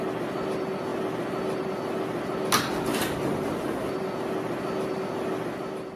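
Subway car interior running with a steady hum, and its sliding doors opening with a sharp clunk and rattle about two and a half seconds in.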